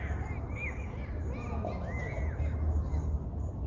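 Birds calling: a quick series of short rising-and-falling calls, then one longer call about two seconds in, over a steady low rumble.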